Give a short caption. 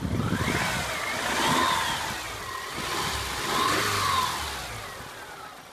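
2001 Subaru Legacy Outback's 2.5-litre flat-four boxer engine, a high-mileage unit at about 215,000 miles, running a test. It idles steadily.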